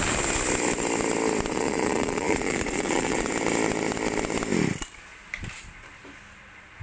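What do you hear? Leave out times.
Small Ryobi 29 cc two-stroke chainsaw being test-run.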